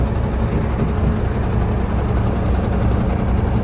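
Heavy truck's diesel engine idling steadily, low-pitched and even.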